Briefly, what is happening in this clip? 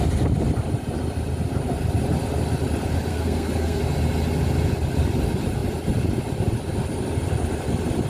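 Borewell drilling rig running with a steady loud drone.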